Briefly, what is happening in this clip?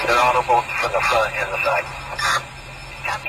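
Police radio scanner.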